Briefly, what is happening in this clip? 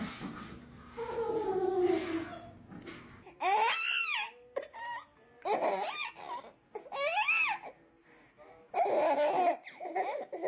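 Young children's voices: toddler giggles and chatter over room noise.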